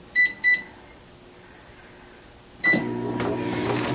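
Microwave oven keypad beeping twice as the cooking time is entered. About two and a half seconds in, a further beep and the oven starts running with a steady hum.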